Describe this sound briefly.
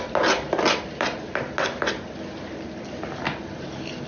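A fork tapping and scraping against a plastic cutting board and plate, knocking chopped parsley off into crumbled cheese.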